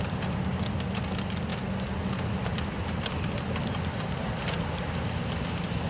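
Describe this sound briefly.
Steady rain with scattered sharp drop ticks over a low steady hum.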